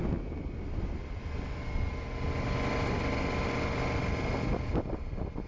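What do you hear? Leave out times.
Honda Varadero 1000's V-twin engine running while riding, with wind buffeting the microphone.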